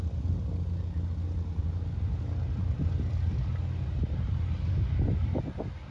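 Light single-engine propeller plane's engine droning steadily as it rolls along the runway, with a few brief louder sounds about five seconds in.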